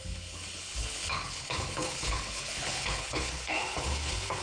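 Wooden spatula scraping and knocking against a stainless steel frying pan as whelks and green onion are stir-fried in chili sauce, with a steady light sizzle underneath. The knocks come irregularly, roughly every half second, from about a second in.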